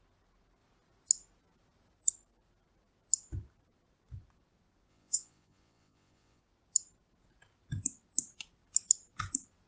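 Computer mouse clicking: single sharp clicks a second or two apart, then a quick flurry of clicks near the end, with a few soft low thumps in between.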